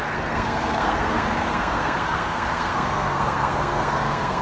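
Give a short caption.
Steady outdoor town background noise of distant traffic, with a low engine hum that comes and goes.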